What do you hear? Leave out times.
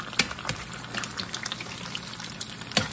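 Beer-battered tilapia fillets frying in hot oil in a skillet: a steady sizzle full of small crackles and pops.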